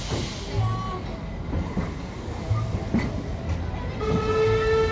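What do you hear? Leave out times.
Steam-hauled passenger train rolling slowly out of a station, heard from the carriage.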